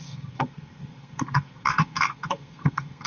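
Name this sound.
computer mouse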